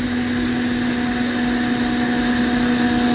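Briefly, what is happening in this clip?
Steam hissing steadily out of an electric pressure cooker's release valve during a quick pressure release, with a steady low hum underneath.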